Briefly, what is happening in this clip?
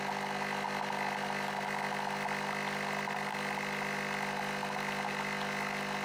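Fully automatic coffee machine running with a steady mechanical hum.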